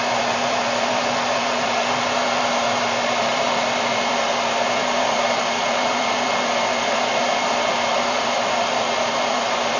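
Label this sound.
hair dryer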